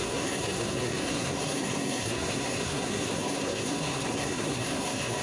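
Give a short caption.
A woodshop power tool running steadily, a constant whir with a steady hum.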